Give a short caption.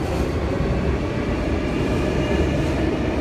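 R142A subway train approaching through the tunnel into the station: a loud, steady rumble of wheels on rail.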